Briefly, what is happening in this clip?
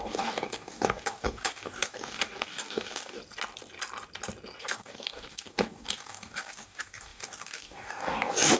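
Close-miked chewing of stir-fried squid and glass noodles: dense wet smacking and sticky clicks in the mouth.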